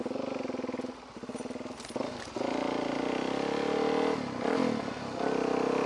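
Supermoto motorcycle engine idling with a pulsing beat, then pulling away and running steadily under way, with a short dip about four and a half seconds in as it changes gear.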